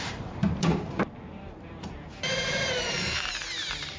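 A few sharp knocks, then a handheld power drill runs, boring a pilot hole into the wooden wall, and winds down, its whine falling in pitch as it slows.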